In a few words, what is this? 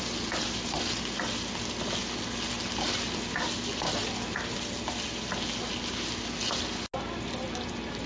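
frying pork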